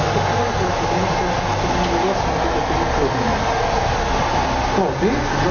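Hand-held hair dryer running steadily, blowing on a client's short hair as it is moved around his head, with a brief slight dip about four and a half seconds in.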